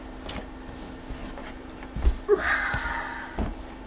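Cardboard product boxes being handled and stacked: a few light knocks, a thump about two seconds in, then a short scraping slide of cardboard on cardboard. A steady low hum runs underneath.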